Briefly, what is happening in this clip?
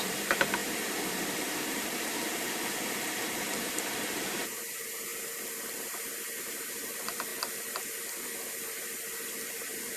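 Shredded green papaya deep-frying in hot oil.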